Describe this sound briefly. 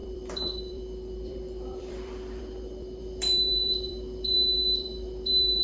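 Instant Pot control panel beeping: a quick run of short beeps as the buttons are pressed to set the cooking time.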